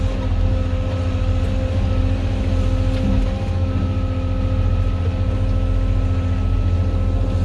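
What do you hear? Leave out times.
Cat 390F L excavator's C18 diesel engine and hydraulics working steadily under load, heard from inside the cab, with a few sharp knocks.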